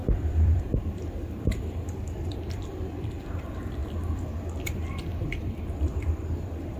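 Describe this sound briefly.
A cat chewing wet food chunks.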